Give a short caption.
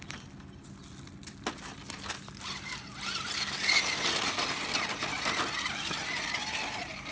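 Axial Deadbolt RC rock crawler driving over gravel and rocks.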